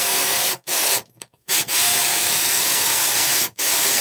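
Power drill boring into a pine board with a 25 mm Forstner bit: a steady whir as the bit cuts, stopping and starting four times with short pauses in between.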